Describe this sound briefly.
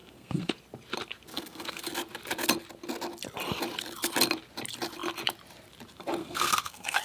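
Close-up chewing of powdery, refrozen ice in the mouth: dense, irregular crunching and crackling with only brief pauses.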